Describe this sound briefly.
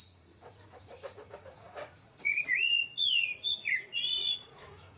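Oriental magpie-robin singing: loud whistled phrases that sweep up and down in pitch, coming one after another with short pauses between.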